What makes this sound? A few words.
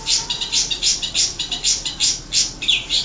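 shrike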